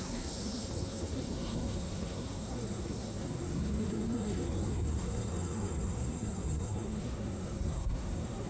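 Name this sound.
wind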